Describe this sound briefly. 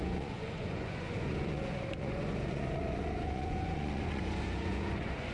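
Honda GX270 single-cylinder four-stroke engine of a Sodi SR4 kart running under load, heard on board.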